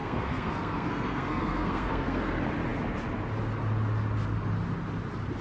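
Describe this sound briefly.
Street traffic noise: a car drives past on the road alongside, its tyre noise swelling and fading.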